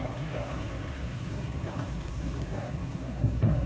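Busy restaurant kitchen ambience: indistinct voices over a steady low hum, with a single knock a little after three seconds in.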